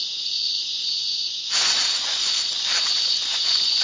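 Steady, high-pitched insect chorus, like crickets, pulsing gently. About two seconds in, a dry rustling, scratchy noise joins it.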